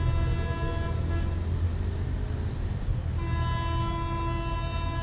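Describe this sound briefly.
Train horn sounding in long steady blasts.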